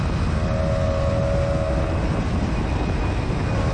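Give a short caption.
Wind buffeting the microphone over the steady drone of a PGO Tigra 150 scooter's single-cylinder engine at cruising speed, its pitch drifting a little as the throttle changes.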